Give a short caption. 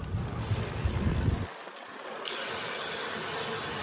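BMX bike rolling over stone paving: a rumble and rattle from the tyres and frame.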